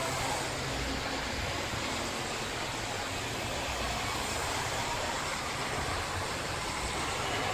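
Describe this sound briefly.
Model trains running on the layout's track: a steady rumble under the hiss of room noise.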